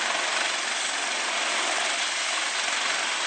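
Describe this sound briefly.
Airbus Helicopters H225M twin-turbine helicopter running on deck with its rotors turning before takeoff: a loud, steady rush of turbine and rotor noise with a thin, high, steady turbine whine over it.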